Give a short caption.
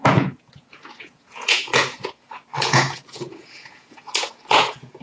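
Hands unpacking and handling a sports card box and its packaging.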